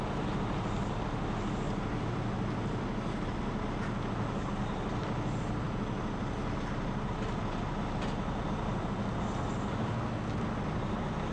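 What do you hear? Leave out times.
Semi truck's diesel engine running at low revs as the tractor-trailer reverses slowly: a steady rumble.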